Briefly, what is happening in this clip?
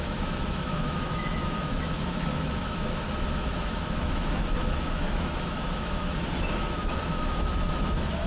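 Tatra KT8D5 articulated tram running, heard from inside the passenger saloon: a steady low rumble of wheels and car body on the track.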